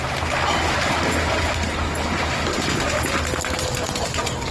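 Water sloshing and splashing as several dogs wade through shallow water pooled on a pool cover, with scattered short taps.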